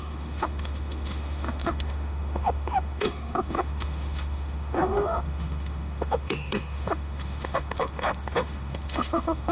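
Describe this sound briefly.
Hens pecking at a toy xylophone's metal bars.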